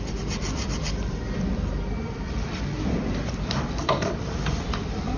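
Nail file rasping across a dip-powder nail in quick back-and-forth strokes, densest in the first second, with a sharp click about four seconds in and a lighter one near the end.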